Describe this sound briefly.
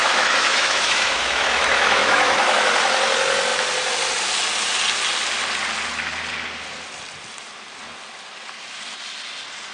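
Panel van driving past on a wet, slushy road.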